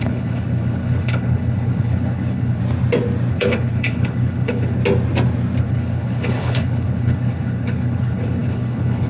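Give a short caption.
Scattered clicks and metal taps of hands and a screwdriver working on a steel computer case.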